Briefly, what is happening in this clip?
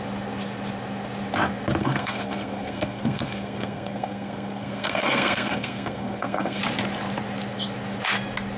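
Scattered clicks, taps and a brief rustle of hands handling a perforated metal bay cover, a small LCD thermometer and a hot glue gun on a workbench, over a faint steady hum.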